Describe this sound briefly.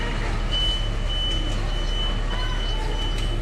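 Street sound dominated by a steady low hum of a vehicle engine running nearby.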